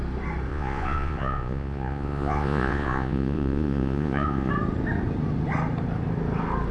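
Steady motorcycle engine and road noise while riding, with dogs barking repeatedly over it.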